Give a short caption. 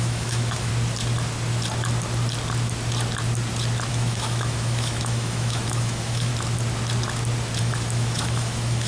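Greyhound licking frozen dog ice cream out of a small cup: a continuous, irregular run of wet tongue clicks and smacks against the cup, over a steady low hum.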